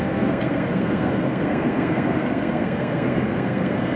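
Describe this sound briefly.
Steady in-flight cabin noise of a Boeing 737-800 heard from a window seat: an even, dense rush of airflow and engine noise.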